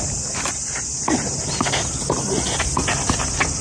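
Tennis ball struck back and forth in a doubles rally: sharp pops of racket hits and ball bounces about every half second, starting about a second in, over a steady high drone of insects.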